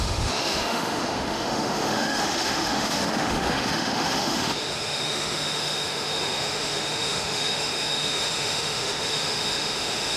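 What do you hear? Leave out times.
F-35B's Pratt & Whitney F135 jet engine running with a steady high whine made of several held tones.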